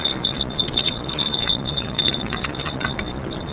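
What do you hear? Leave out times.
Spinning fishing reel clicking during the fight with a hooked fish: a continuous high ticking buzz with scattered sharp clicks as the rod is pumped and line is worked in against the fish's pull.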